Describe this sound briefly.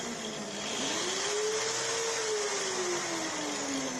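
Angle grinder's universal motor run through a triac speed controller.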